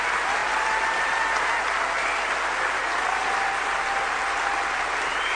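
Steady hiss of drilling-rig machinery, with a few faint, drawn-out squeals that rise and fall in pitch, such as steel makes when it rubs on steel.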